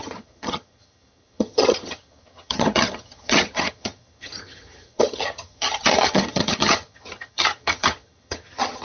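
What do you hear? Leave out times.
Arteza watercolour sets and other art supplies being packed back into a plastic storage basket: scattered clicks and knocks of hard plastic and tin palettes against each other and the basket, with paper rustling and sliding.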